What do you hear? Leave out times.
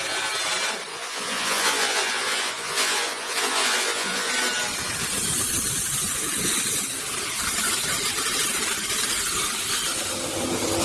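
Abrasive cutting of steel: an angle grinder's cut-off disc grinding through a steel bar, a steady, high, hissing grind.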